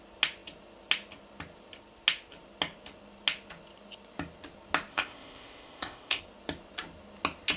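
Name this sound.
slime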